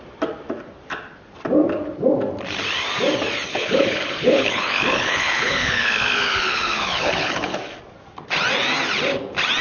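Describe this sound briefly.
Cordless drill working into the corner joint of a wooden frame, running in three bursts with short pauses between, its motor whine sweeping up and down in pitch.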